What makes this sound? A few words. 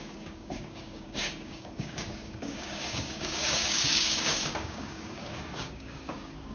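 rustling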